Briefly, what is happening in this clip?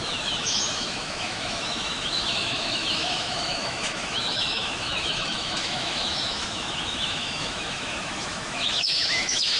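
Birdsong.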